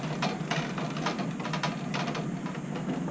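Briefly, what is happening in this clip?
Scattered small clicks and rustles of hands handling and twisting fluorescent-ballast wires and wire connectors inside an opened ceiling light fixture, with a few sharper clicks, over a steady low hum.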